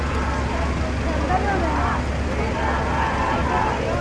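Crowd of marchers, many voices talking and calling out at once, over a low steady rumble.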